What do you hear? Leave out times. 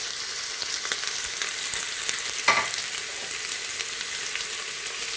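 Whole spices crackling in hot oil in a stainless steel pressure cooker.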